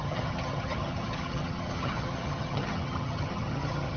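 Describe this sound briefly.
Hoofbeats of a ridden Thoroughbred mare on the soft sand footing of an indoor arena.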